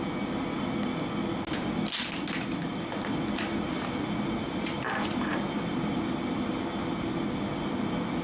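Plastic packaging crinkling and rustling in short bursts, about one and a half seconds in and again about four and a half seconds in, as a small silicone mold is handled out of its bag. A steady hum runs underneath.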